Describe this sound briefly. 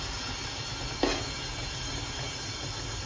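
Creamy pasta sauce simmering in a frying pan with a steady hiss while metal tongs toss spaghetti, clacking a few times.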